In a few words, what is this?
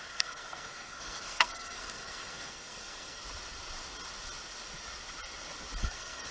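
creek rapids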